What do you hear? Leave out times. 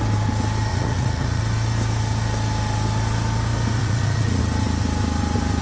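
Yamaha ATV engine running under way, its note stepping up and down with the throttle, with a higher whine above it that slowly rises and dips with speed.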